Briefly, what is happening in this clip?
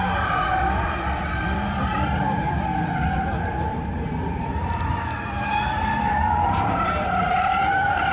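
Vehicle noise: a sustained, wavering high squeal over a low engine rumble, varying in pitch.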